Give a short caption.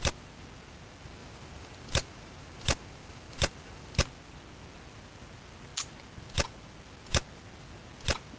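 Computer mouse button clicking.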